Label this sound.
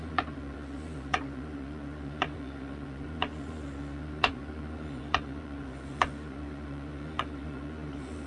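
fret rocker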